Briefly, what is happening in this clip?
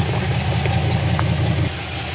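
A 400 cubic-inch small-block V8 in a lifted Chevy Suburban running at low revs as it crawls over rocks, with a few sharp clicks scattered through.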